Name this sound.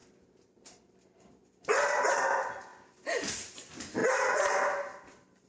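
dog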